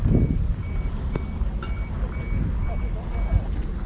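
A vehicle's reversing alarm beeping at a steady pitch, about two beeps a second, stopping shortly before the end. Low rumbling on the microphone runs underneath, with a heavier bump near the start.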